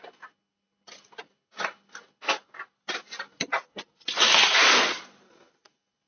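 Irregular light clicks and taps, then a louder rushing, scrape-like noise lasting about a second, past the middle, that fades away.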